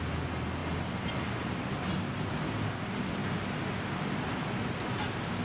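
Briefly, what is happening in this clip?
City road traffic running steadily, with engine hum from cars and buses.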